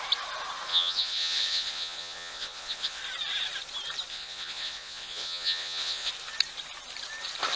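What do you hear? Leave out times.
Glossy starlings and helmeted guineafowl calling.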